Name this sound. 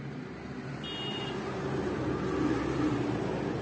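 vehicle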